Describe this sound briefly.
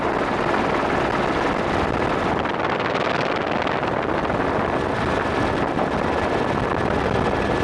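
Helicopter in flight: a steady, even rushing noise with a faint steady high whine running through it.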